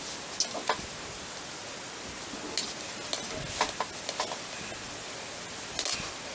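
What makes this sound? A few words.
hand handling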